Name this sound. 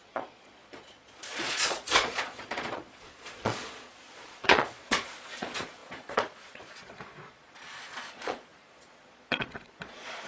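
wood handling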